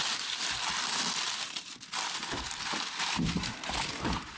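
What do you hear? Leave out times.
Hands rummaging through a box of loose small hardware.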